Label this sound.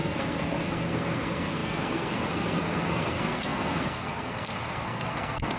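traffic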